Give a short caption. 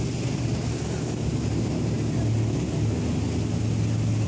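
Motorboat engine droning steadily under a constant rush of wind and water, heard on board a boat under way at speed.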